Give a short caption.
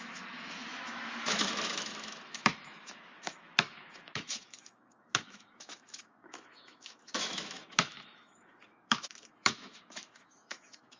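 Basketball bouncing on an asphalt driveway: many sharp bounces at irregular intervals, spread through the whole stretch.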